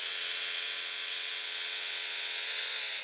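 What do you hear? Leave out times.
Corded electric jackhammer with a homemade flat shovel blade running with the blade driven into turf and soil.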